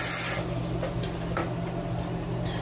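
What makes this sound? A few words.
water faucet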